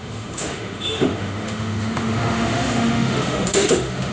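Large knife chopping through yellowfin tuna into a wooden chopping block: a light chop about half a second in and a sharp, loud chop near the end, over a steady low hum.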